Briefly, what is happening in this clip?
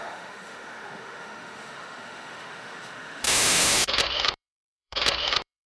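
Steady street traffic noise.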